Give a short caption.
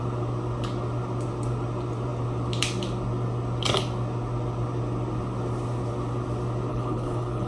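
Steady low hum of a ventilation fan in a small tiled room.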